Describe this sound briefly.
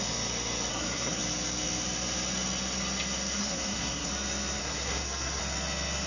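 Auto-rickshaw engine running steadily as the rickshaw drives, heard from inside its open passenger cabin with a constant low hum and road noise.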